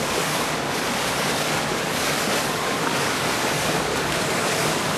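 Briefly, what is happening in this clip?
Motor yachts cruising past: a steady low engine drone with water rushing along the hulls, and wind buffeting the microphone.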